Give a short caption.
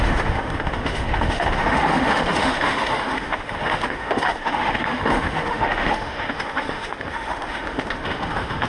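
Mountain bike descending rocky, gravelly singletrack at speed: a constant clatter of tyres over stones and the bike rattling, with rumble and wind on the camera's microphone.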